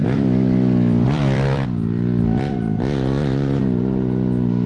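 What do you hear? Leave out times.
Honda Grand four-stroke single-cylinder motorcycle engine, built to 125 cc, running under throttle. Its pitch holds fairly steady.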